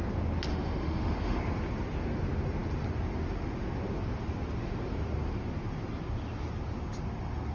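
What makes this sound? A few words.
traffic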